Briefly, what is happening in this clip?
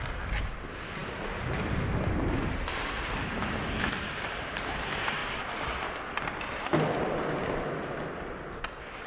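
Ice hockey skate blades scraping and carving on the ice, with frequent sharp clicks of a stick handling a puck.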